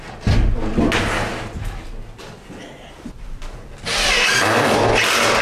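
An OSB sheet thumps down onto a wooden 2x4 desk frame about half a second in. Near the end comes a steady rasping noise lasting about two seconds, loud and even.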